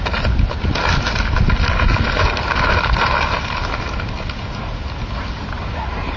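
Plastic wrapper of an ice cream bar crinkling as it is handled close to the microphone, loudest from about a half to three and a half seconds in, over a low rumble of wind and handling on the microphone.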